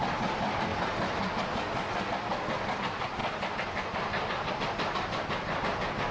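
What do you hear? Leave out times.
A steam locomotive pulling a short goods train away.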